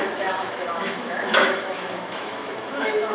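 Indistinct background chatter of people, with dog claws tapping on a hard floor as several dogs walk about.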